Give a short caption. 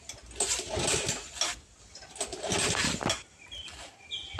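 Scattered rustles and knocks with a few faint bird chirps.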